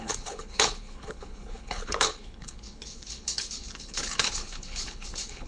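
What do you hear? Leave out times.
Clinks, clicks and knocks of cutlery and dishes on a table while pizza is being cut and served, several sharp clicks scattered through.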